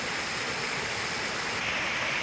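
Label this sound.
running water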